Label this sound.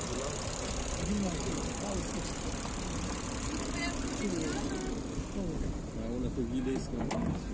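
car hood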